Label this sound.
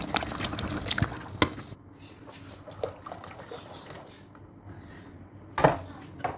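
spoon scraping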